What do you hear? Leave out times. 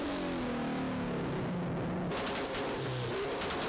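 Modified car engines free-revved hard.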